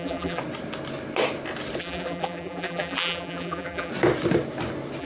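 Small plastic tub of body scrub being closed and handled: a few sharp clicks and taps of its plastic lid and body, the two loudest about a second and a half and three seconds in.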